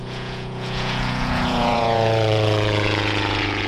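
Thatcher CX4's Volkswagen-based engine and propeller flying past low, growing louder and then dropping in pitch about two seconds in as it goes by.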